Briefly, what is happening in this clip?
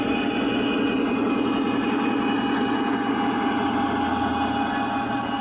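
Model railroad diesel locomotive running on the layout's track.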